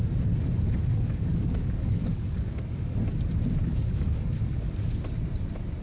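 Car driving along an unpaved dirt road, heard from inside the cabin: a steady, loud low rumble of engine and tyres, with faint scattered ticks over it.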